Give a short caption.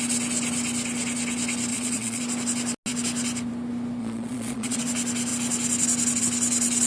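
Felt-tip marker rubbing across paper in repeated back-and-forth strokes as it fills in colour, over a steady low hum.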